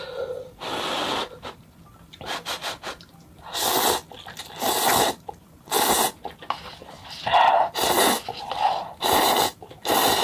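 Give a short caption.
Close-miked eating of hot instant cup noodles: first small chewing and chopstick clicks.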